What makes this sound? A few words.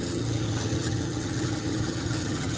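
model boat engine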